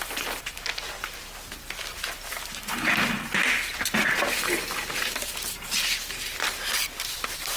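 Footsteps and office chairs being pulled out and sat in, with the loudest knocks about two and a half to three and a half seconds in, then light paper rustling as an envelope is handled.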